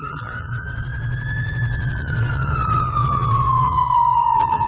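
A siren wailing once slowly, rising in pitch for about two seconds and then falling for the rest, growing louder over a low steady hum. It breaks off as a loud beat comes in at the very end.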